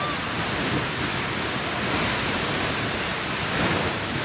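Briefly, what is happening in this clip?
Beehive Geyser erupting: a steady rushing hiss of its slender water column jetting from the cone and spray falling back, unbroken and even in level.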